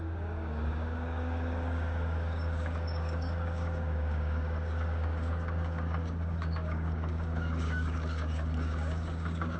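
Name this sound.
diesel engine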